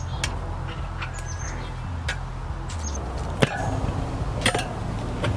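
Steel tire irons clinking and knocking against each other and the KTM 125 SX's rear rim while they are pushed over to lever the tire bead off. There are several sharp clicks, the loudest about three and a half and four and a half seconds in, over a low steady hum.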